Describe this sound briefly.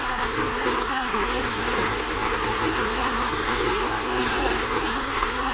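Shallow river rushing over stones in riffles: a steady, unbroken rush of flowing water.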